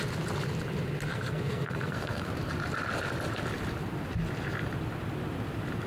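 Chopped cauliflower, carrot and celery pieces pattering and clicking as they are poured from a plastic basket onto a cloth, with one dull thump about halfway through.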